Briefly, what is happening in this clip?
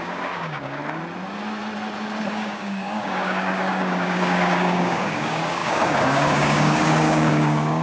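Mercedes-Benz C-Class rally car driven hard on a muddy track, its engine revs rising and falling again and again as it approaches, getting louder as it slides past with wheels spinning and throwing mud.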